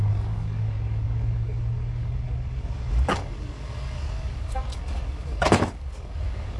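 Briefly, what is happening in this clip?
A motor running with a steady low rumble.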